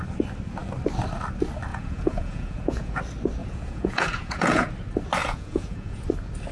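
Footsteps at a steady walking pace, about three steps every two seconds, over a low street hum. Two louder, sharp sounds come close together a little past the middle.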